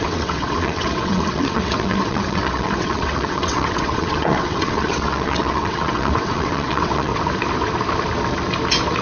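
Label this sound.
boiling pot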